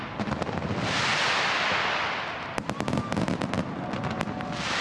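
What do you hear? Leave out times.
Fireworks going off: a rapid, uneven run of sharp bangs and crackles.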